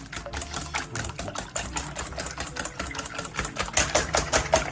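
Egg mixture being beaten fast in a stainless steel bowl, the utensil clicking against the metal in a quick, even rhythm that grows louder in the second half.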